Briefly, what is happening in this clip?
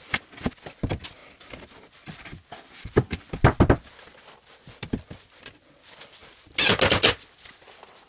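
Scattered clicks and knocks of handling.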